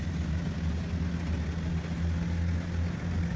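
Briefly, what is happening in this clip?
Small tracked rice combine harvester working a paddy: its diesel engine runs steadily under load while cutting and threshing rice, a continuous low drone.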